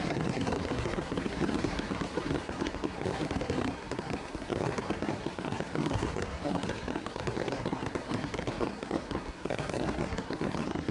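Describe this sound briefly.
Aerial fireworks barrage.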